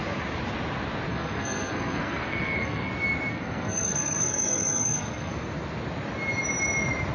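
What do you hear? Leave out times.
Street traffic on a wide city avenue: a steady hum of passing cars.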